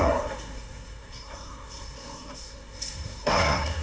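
Two short, sharp sounds from wooden-sword swing practice on a wooden floor: a weaker one right at the start and a louder, sudden one about three and a half seconds in.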